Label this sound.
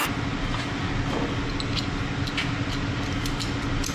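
machine hum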